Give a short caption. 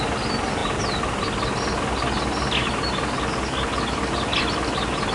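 Small birds chirping in many quick, short calls over a steady low rumble from a distant approaching train.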